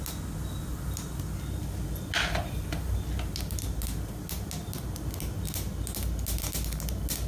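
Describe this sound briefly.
Groundnut oil heating in a nonstick frying pan.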